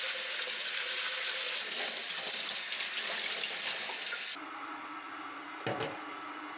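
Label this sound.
water tap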